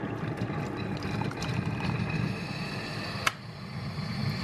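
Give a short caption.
Breville hot water dispenser running steadily, its pump humming as a stream of hot water pours into a mug over a teabag.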